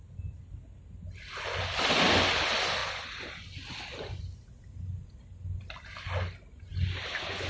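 Small waves washing and splashing against the shore in two swells, one about two seconds in and one near the end, over a low rumble.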